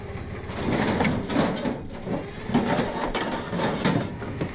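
Steady, irregular scraping and crunching of a locked-up International Travelette crew-cab pickup being dragged by a winch up steel trailer ramps, its tires sliding rather than turning and its exhaust pipe grinding against the ramp ribs as it is torn loose.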